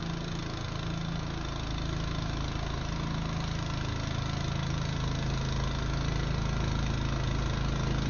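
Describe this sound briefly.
Gas snowblower engine and auger running under load as it throws deep snow, sped up many times over so it sounds like a dentist's drill.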